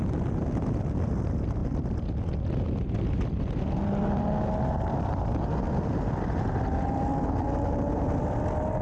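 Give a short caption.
Onboard sound of a vehicle at track speed: engine note climbing in pitch and dropping back several times as it accelerates through the gears.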